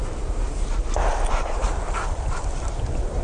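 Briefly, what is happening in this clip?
Hunting dog panting hard, close by, after a retrieve, over a steady low rumble.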